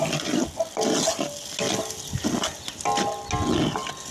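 Wooden spatula stirring and scraping chopped tomatoes and onions in hot oil in a steel karahi, knocking against the pan now and then, with the metal briefly ringing after the later knocks, over a faint sizzle.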